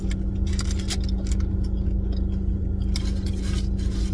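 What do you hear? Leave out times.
Someone eating a burger and fries: chewing, with paper wrapper and bag rustling in short bursts, over a steady low rumble inside a car.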